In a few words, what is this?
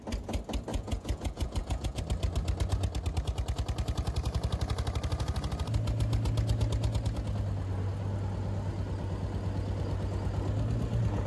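tractor engine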